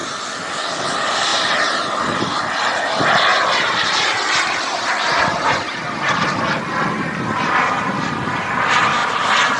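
The iJet Black Mamba 140 miniature turbine of a large radio-controlled jet, whining and rushing as the model flies past at a distance. Its pitch slides as the jet moves across the sky.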